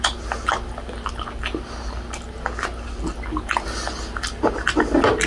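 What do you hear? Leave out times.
A man chewing raw tuna belly sashimi.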